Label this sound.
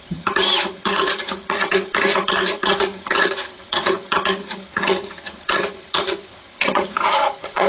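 hand tools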